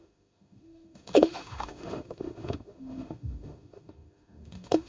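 Shallow creek water sloshing and splashing, with two sharper splashes, one about one and a half seconds in and one near the end.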